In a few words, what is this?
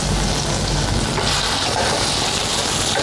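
frying pan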